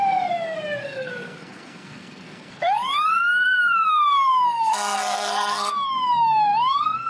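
Fire engine siren sounding repeated wails, each rising quickly and then falling slowly, pausing briefly about one and a half seconds in before starting again. About four and a half seconds in, the engine gives a loud horn blast lasting about a second.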